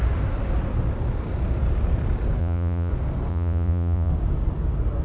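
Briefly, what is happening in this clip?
Town-centre road traffic: a steady low engine rumble of cars and a double-decker bus.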